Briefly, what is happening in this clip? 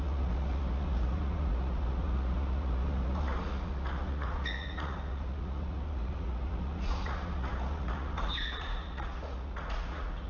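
Table tennis rallies: the ball clicks off paddles and table in quick runs of hits, several times, with short high squeaks among them. A steady low hum sits under everything.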